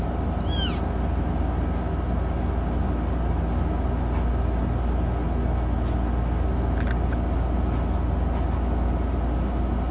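A young kitten mews once, a short high cry falling in pitch about half a second in, and gives a second, briefer cry about six and a half seconds in, over a steady low hum.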